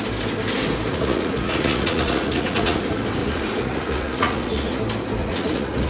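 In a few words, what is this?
train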